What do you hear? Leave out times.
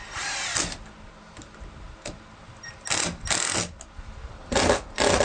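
Cordless drill driving screws through a perforated metal pipe strap into wood framing, in about six short bursts of the motor.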